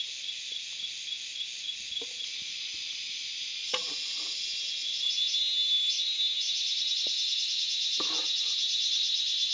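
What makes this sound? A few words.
insects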